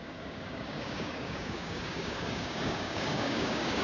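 Steady rushing outdoor noise that grows a little louder about a second in, with no voices.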